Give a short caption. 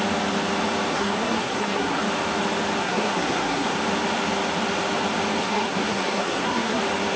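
TDM-M04 dust-control mist cannon starting up.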